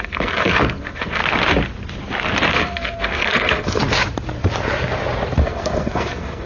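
Plastic greenhouse sheeting crinkling and rustling as it is rolled up, then footsteps and a couple of sharp knocks, the loudest about two thirds of the way through.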